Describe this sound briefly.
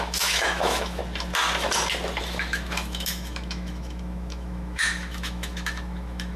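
AR-15 rifle being handled in dry-fire drills: repeated metallic clacks and rattles of the action and magazine, mixed with handling and gear noise.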